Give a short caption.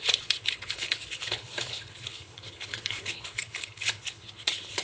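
Folded paper packets being crinkled and unfolded by hand.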